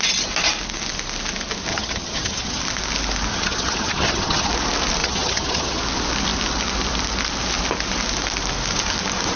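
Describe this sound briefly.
Egg patties with shredded cabbage and ham sizzling steadily on a flat steel griddle. A metal spatula scrapes and taps against the griddle a few times.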